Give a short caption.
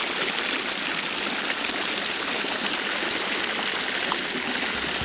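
Hand-thrown stoneware urn fountain running: water flowing down the glazed sides of the vessel and splashing into the pond, a steady rushing splash.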